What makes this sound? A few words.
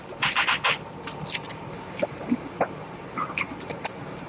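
trading cards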